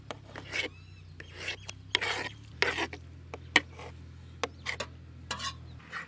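Knife slicing through raw chicken liver against a cutting board: an irregular run of short scraping strokes, about two a second, stopping near the end.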